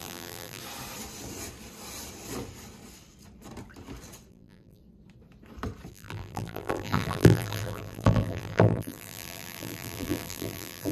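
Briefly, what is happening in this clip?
Tap water running steadily into a stainless steel sink, pouring onto rice in a mesh strainer as the rice is rinsed.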